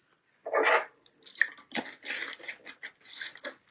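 A person drinking water from a plastic bottle, gulping and swallowing with small wet mouth clicks, to wash down a popcorn kernel stuck in the throat. The loudest swallow comes just under a second in.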